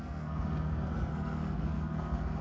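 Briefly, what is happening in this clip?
Race car engine running hard at racing speed, heard close from an onboard camera, its note rising and falling as the car goes between the turns and the straight, with steady road and wind noise underneath.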